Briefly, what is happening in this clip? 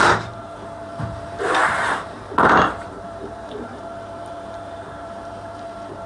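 Hammer striking the plunger of a hand-held corner-pin insertion tool, driving a corner pin into a wooden picture-frame mitre joint.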